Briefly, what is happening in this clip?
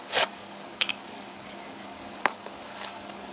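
Handling noises: irregular clicks, knocks and scrapes of small plastic paint jars being picked up and set down on a hard surface, over a steady background hum.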